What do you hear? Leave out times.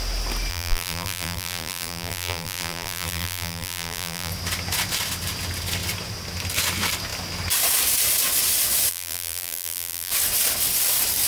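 Food-prep handling sounds.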